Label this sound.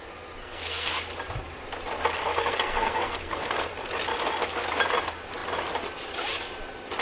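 forestry harvester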